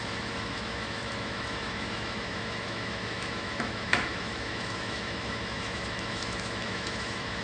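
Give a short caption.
Steady hiss and hum of room tone, with a few faint clicks and taps from scissors and paper being handled on a cloth-covered table.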